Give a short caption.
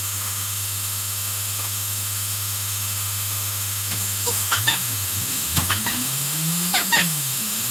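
Meat and onions frying in a pan on a gas stove.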